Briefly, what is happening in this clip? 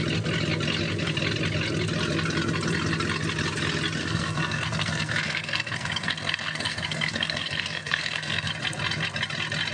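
Ski boat's inboard engine idling steadily.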